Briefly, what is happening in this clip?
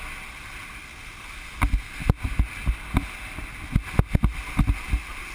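Wakeboard planing over choppy water behind a cable tow: a steady hiss of water spray with frequent, uneven low thumps and buffeting.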